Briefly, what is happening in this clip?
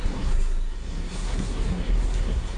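A 4WD driving on soft beach sand, heard from inside the cabin.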